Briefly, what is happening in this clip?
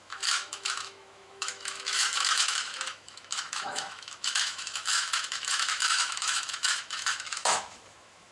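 A 2x2 speed cube turned rapidly by hand in a timed solve.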